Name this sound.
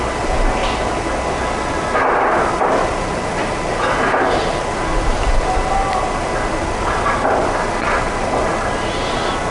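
room ambience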